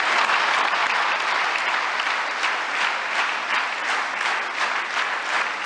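Audience applauding: many seated guests clapping steadily.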